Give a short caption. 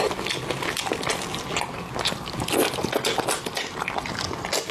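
Close-miked eating of saucy braised meat off the bone: rapid wet mouth clicks, smacking and chewing, broken by a few louder, longer biting and sucking noises.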